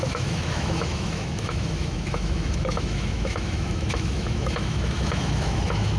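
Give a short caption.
Wooden pestle pounding and stirring chopped fruit and sauce in a tall clay mortar.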